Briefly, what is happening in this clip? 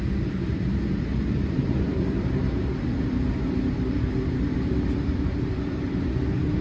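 Boeing 787-8 airliner heard from inside, a steady low rumble with engine tones while it rolls on the ground.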